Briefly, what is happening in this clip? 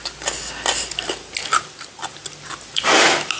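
Close-up biting and chewing of raw papaya stalk: crisp crunches and wet mouth clicks.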